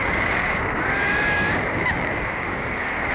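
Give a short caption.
Steady loud rush of wind and the zipline trolley running along the steel cable, with a steady high whine from the pulleys.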